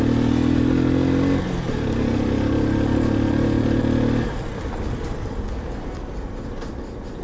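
Motorcycle engine running under way at steady revs, with a short dip about a second in. The engine note falls away about four seconds in, leaving a lower running sound with wind and road noise.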